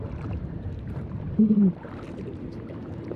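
Oars working an inflatable dinghy: a steady wash of water around the boat as it is rowed. About one and a half seconds in there is one brief, loud pitched sound.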